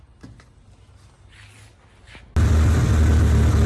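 A few faint clicks, then about two and a half seconds in a sudden cut to the loud, steady idle of a stroked 2.2-litre Tomei SR20DET four-cylinder turbo engine, running at about 1,100 rpm.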